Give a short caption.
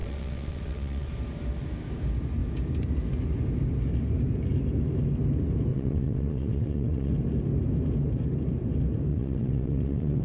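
Cabin sound of an Embraer E175's twin General Electric CF34 turbofans: a steady whine and rumble while the jet rolls onto the runway.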